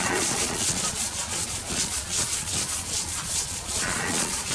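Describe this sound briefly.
Cloth rag rubbing over the face of a lathe faceplate as it is wiped clean, a faint, steady scrubbing.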